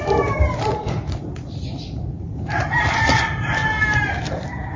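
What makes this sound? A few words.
rooster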